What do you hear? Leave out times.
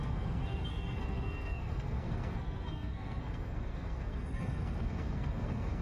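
Congested city traffic at a crawl: engines of trucks, motorcycles and auto-rickshaws running with a steady low rumble.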